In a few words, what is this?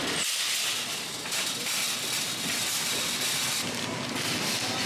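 plastic packaging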